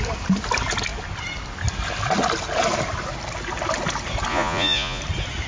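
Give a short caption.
Pond water splashing and sloshing as macaques wade and a baby macaque swims, with a couple of short high squeaks from a young macaque.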